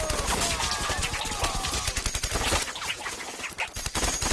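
Heavy gunfire from a war-film battle: many rifle and machine-gun shots in rapid, overlapping succession, with gliding whine-like tones over the first two seconds.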